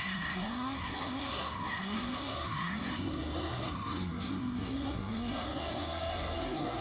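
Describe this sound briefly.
A car doing smoky donuts.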